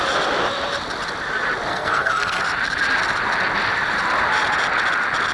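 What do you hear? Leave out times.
Electric motor and propeller of a Bixler 3 FPV model plane, heard from its onboard camera: a steady high whine under power that rises a little.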